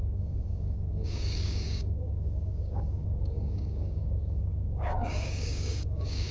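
A person breathing out audibly near the microphone, two hissing breaths about a second in and about five seconds in, over a steady low rumble.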